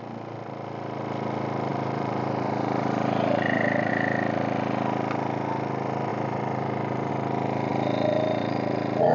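Senci portable inverter generator's petrol engine running steadily and smoothly, with the soot-clogged mesh nets taken out of its exhaust outlet. Its level dips just after the start and climbs a little over the next couple of seconds, then holds even.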